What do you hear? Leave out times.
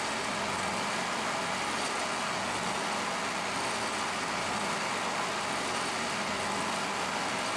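Vertical milling machine running under power table feed.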